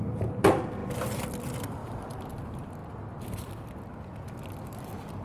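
Aluminium foil crinkling with one sharp rustle a little under a second in and a few smaller crackles just after, then faint soft handling of the foil-wrapped smoked pork shoulder.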